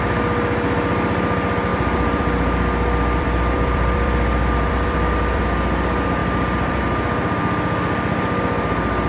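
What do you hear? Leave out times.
Caterpillar generator set's engine running steadily: a constant loud drone with a steady high whine over it.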